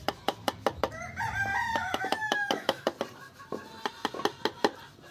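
Rapid, regular taps of a carving chisel being driven into wood, about four or five a second. About a second in a rooster crows once, louder than the tapping, for nearly two seconds.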